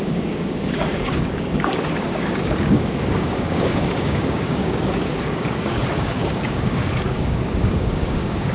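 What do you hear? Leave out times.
Surf washing over a rocky shore and around a shallow rock pool, with wind buffeting the microphone.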